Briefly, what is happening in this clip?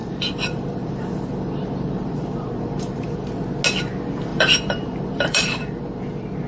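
Metal spoon clinking against bowls as pasta salad is dished up.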